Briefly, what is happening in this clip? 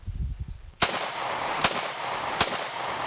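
Heckler & Koch USP pistol being fired.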